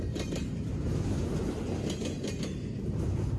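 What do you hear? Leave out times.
Double-stack intermodal container train rolling past: a loud steady low rumble from the well cars and their wheels, with wheel clicks coming in a steady repeating rhythm as the cars pass.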